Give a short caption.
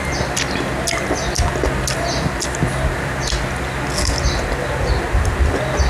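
Crisp Indian mango slices being bitten and chewed close to the microphone.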